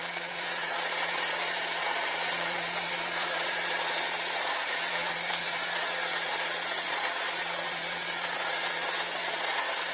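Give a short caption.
Clear plastic model four-cylinder engine turned by its small battery-powered electric motor, running with a steady, slightly noisy mechanical whir from its moving pistons, belts and valve gear.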